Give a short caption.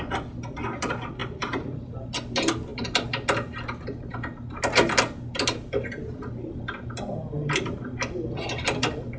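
Allen wrench working screws on a metal positioning stage: irregular sharp clicks and ticks as the hex key turns and catches in the screw heads and the parts are handled.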